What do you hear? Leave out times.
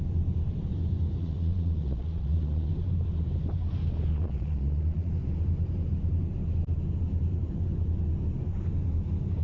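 Wind buffeting the microphone in a steady low rumble on a moving cruise ship, over the rushing wash of the sea along the hull.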